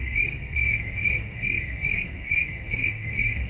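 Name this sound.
cricket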